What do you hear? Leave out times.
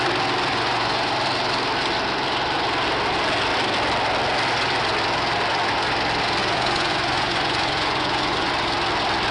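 Drum wood chipper running: a steady hum with several even tones.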